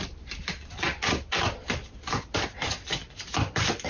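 A tarot deck being handled and shuffled in the hands: a quick, irregular run of light card clicks and flicks as cards are worked through the deck and drawn.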